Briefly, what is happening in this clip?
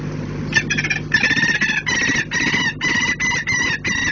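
Peregrine falcon calling loudly.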